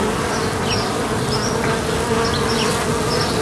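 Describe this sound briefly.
Honeybees buzzing at the entrance of their hive: a steady hum of many wings as foragers land, crawl and take off.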